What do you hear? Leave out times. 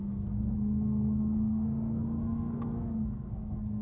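Dodge Charger SRT's HEMI V8 running at highway speed, heard from inside the cabin, its note rising and falling as the throttle changes.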